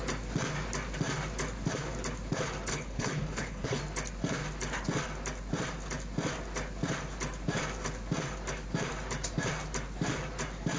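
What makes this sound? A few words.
pile driver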